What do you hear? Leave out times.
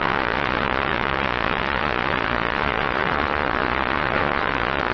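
Steady loud rushing noise of air streaming past a model plane's onboard FPV camera in flight, with a faint steady tone underneath.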